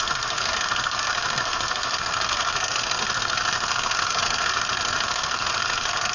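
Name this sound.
film projector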